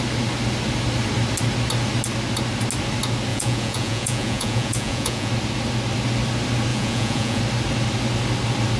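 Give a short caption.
ClimateMaster heat pump unit running with a steady low mechanical hum.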